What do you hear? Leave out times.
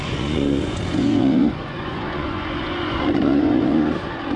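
Dirt bike engine revving up and down as it is ridden.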